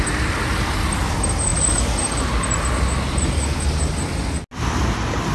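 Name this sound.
traffic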